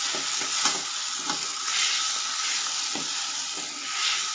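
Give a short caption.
Chopped tomatoes, shallots and garlic sizzling in hot oil in a stainless-steel kadai, with a steel ladle stirring and scraping against the pan in irregular strokes.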